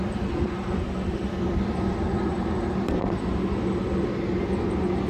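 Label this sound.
machine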